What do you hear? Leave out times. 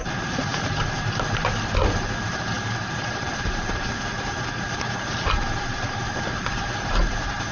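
Desktop computer running with a steady hum and a high whine.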